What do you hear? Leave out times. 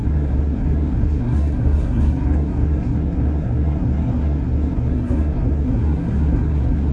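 Diesel engine of a single-deck bus idling steadily while the bus stands still, heard from inside the passenger saloon as an even low throb.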